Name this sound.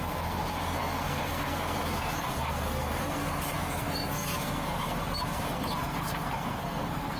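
diesel engine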